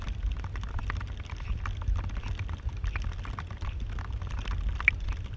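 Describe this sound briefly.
Heavy rain falling on a flooded street: a steady hiss of rain with a low rumble underneath and many sharp taps of drops landing close to the microphone.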